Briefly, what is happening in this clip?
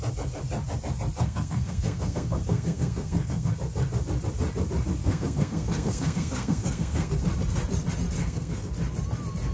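Steam locomotive working.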